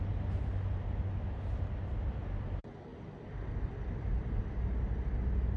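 Steady low hum and rumble of idling vehicle engines and road traffic. It breaks off abruptly about two and a half seconds in, then a low engine rumble builds again.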